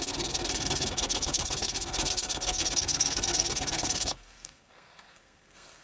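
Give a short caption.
Belt sander running with a steel hammer head pressed against the belt.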